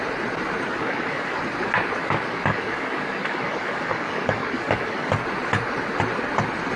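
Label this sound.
knocking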